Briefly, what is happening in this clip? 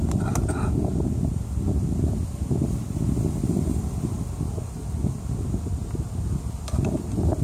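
Honeybee colony buzzing over an open hive, the hum rising and falling in loudness. A few sharp clicks of the wooden frames and hive tool knock through it as a frame is lifted out.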